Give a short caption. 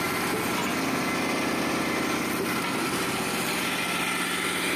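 Engine running steadily while an MCM MCP 40HD single-cylinder gate-valve concrete pump works, with a transit mixer truck running alongside.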